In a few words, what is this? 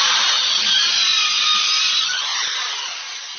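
circular saw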